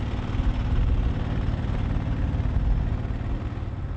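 Motor of a 14-foot duck boat running steadily under way, a loud, even low drone.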